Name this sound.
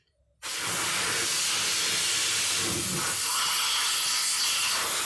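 drill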